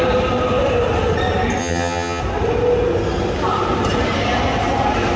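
Indoor sports-hall ambience: people talking in the background over a steady low hum, with one sharp smack near the end.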